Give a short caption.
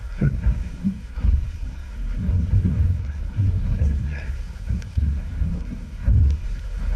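Low, uneven rumbling and buffeting aboard a small boat drifting on choppy sea.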